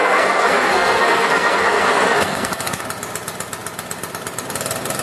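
A Craftsman lawn tractor's Briggs & Stratton engine is cranked by its electric starter, fitted with a newly replaced starter gear, and starts. The sound begins abruptly, changes about two seconds in, and settles into a steady, fast run.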